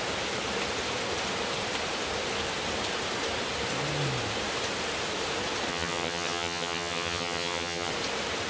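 Steady rain falling, an even, unbroken hiss.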